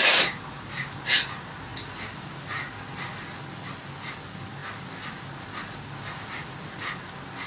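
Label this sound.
dog brush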